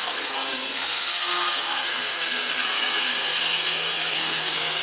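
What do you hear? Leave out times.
Handheld electric tile cutter with a diamond blade cutting through a ceramic floor tile, running steadily with its whine dipping and rising in pitch as the blade is pushed along the cut. Water is poured onto the cut as it goes.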